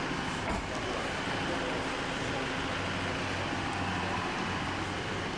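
A car running steadily, a low hum under an even rushing noise, with a single knock about half a second in and a sharp click near the end.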